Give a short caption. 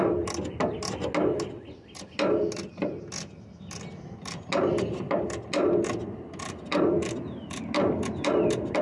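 Socket ratchet clicking in repeated short strokes as a 9/16 in nut is run onto the bottom pivot shaft of an MGB's brake and clutch pedal assembly.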